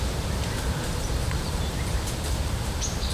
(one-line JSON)
{"title": "Chaumont-Gistoux, Belgique - The forest", "date": "2016-09-10 11:25:00", "description": "The quiet forest sounds.", "latitude": "50.69", "longitude": "4.65", "altitude": "113", "timezone": "Europe/Brussels"}